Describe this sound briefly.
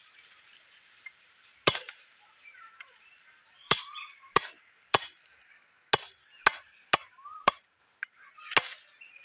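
A heavy curved machete chopping and cutting bamboo: dozens of sharp, irregular strokes of the blade against bamboo, some in quick clusters.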